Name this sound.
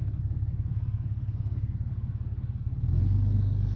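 engine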